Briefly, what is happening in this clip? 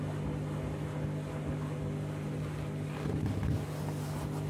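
Candy front-loading washing machine running its wash, the drum motor giving a steady hum with several tones.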